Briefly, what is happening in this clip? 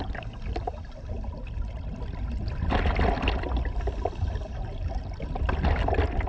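Underwater sound of scuba diving.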